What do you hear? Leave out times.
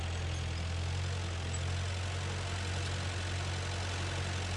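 Old farm tractor engine running steadily as it pulls a small square baler.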